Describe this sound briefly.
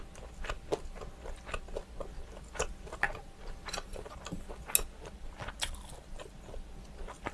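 Close-miked eating: chewing and crunching of spicy sundae gukbap and kimchi.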